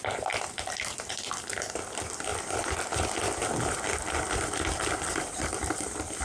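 Hand whisk beating oil and vanilla into a creamed butter-and-sugar batter in a glass bowl: a fast, continuous run of wet clicking and swishing as the wires strike the bowl and churn the mixture. It stops abruptly about six seconds in.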